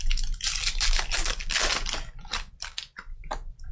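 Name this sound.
foil wrapper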